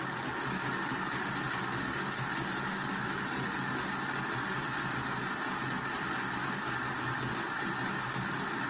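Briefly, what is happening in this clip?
Electric countertop blender grinding a tiger nut mixture.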